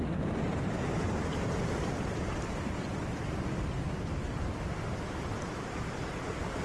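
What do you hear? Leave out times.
Sea surf breaking and washing over shoreline rocks.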